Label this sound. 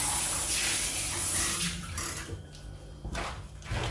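espresso machine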